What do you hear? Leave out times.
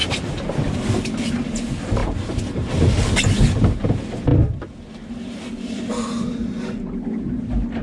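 A person climbing down a small sailboat's companionway ladder into the cabin in foul-weather gear: a run of knocks and thumps from feet and hands on the steps and hatch.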